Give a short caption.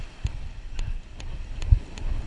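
Surf breaking and washing up the sand, with wind buffeting the microphone in repeated low thumps and light sharp clicks scattered throughout.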